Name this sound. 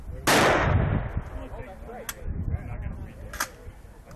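gunshot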